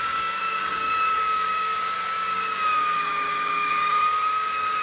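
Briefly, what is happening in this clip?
Skil handheld belt sander running while sanding a wooden seat, its high motor whine wavering slightly in pitch.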